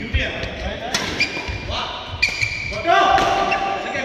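Badminton doubles rally in a large hall: sharp racket strikes on the shuttlecock and players' footwork, with short squeaks, and a player's shout a little after three seconds in.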